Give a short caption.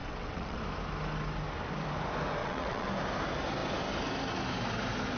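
Heavy tractor-trailer and escort vehicle driving slowly past, engine note rising and falling over the steady rumble of tyres.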